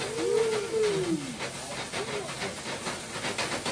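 Chicken pieces sizzling in a frying pan over a gas burner while the pan is flambéed, with a steady hiss and the repeated knocks and scrapes of a spatula stirring against the pan.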